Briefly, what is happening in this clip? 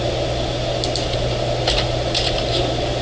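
Computer keyboard being typed on.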